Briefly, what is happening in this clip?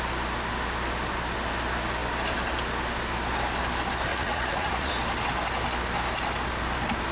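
A small paintbrush dabbing and scratching faintly on a canvas over a steady low hum.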